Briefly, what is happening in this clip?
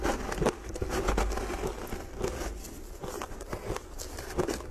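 Close-miked crunching of shaved ice dusted with matcha powder, bitten and chewed in a rapid, unbroken run of crunches.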